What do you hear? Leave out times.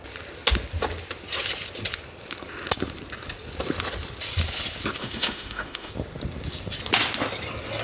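Dry twig fire crackling.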